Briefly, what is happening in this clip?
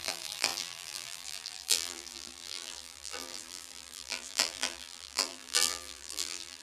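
Sliced onions sizzling as they fry in oil in a metal kadai, browning, while a spatula stirs them with frequent irregular scrapes and clinks against the pan.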